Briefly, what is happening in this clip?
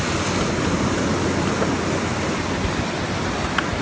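Ocean surf washing onto a beach, a steady rushing noise, with a few sharp clicks scattered through it.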